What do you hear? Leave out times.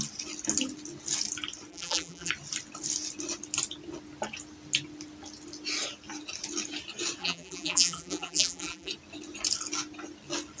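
Close-miked eating by hand: many short wet, sticky clicks and smacks as fingers work rice and dal and the mouth chews, over a faint steady hum.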